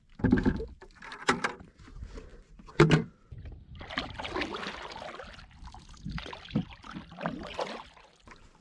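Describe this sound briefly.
Water splashing and sloshing against a small skin-on-frame canoe, with irregular sharp knocks of gear and a paddle against the boat.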